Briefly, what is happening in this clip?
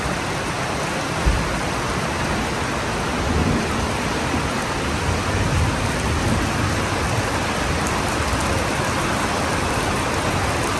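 Steady rain falling on leaves and ground, with a few brief low thumps.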